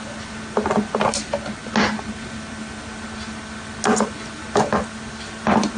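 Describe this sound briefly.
Irregular light taps and clicks as a cat's paw pats and presses the plastic mist nozzle of a cool-mist humidifier, over a faint steady hum.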